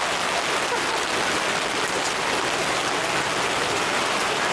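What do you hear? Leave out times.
Steady hiss of rain falling on wet ground and water, mixed with the rush of a river in flood.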